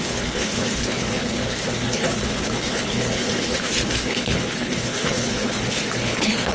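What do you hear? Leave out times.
Floured turkey pieces frying in a pan of hot oil: a steady, quiet sizzle.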